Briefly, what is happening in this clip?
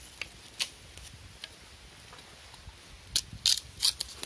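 Small fire of dry leaves and twigs crackling as it catches.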